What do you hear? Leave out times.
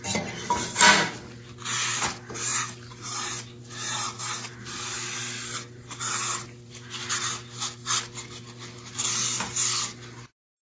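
A rag rubbing wipe-on polyurethane finish onto a small wooden picture frame, soft short strokes of rubbing one after another.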